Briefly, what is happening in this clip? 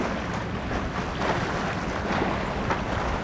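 Water rushing and splashing along the hull of a sailboat under sail, with wind buffeting the microphone.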